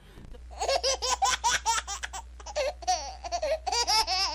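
Long bout of high-pitched laughter in quick repeated bursts, with a steady low hum underneath.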